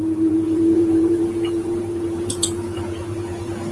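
Computer mouse clicking quietly: a quick double click about two and a half seconds in, with a faint single click before it, over a faint steady hum.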